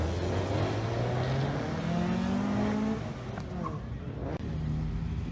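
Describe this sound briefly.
Cars accelerating away one after another, each engine revving up in a rising sweep as it pulls out onto the street; the first is a Ford Mustang.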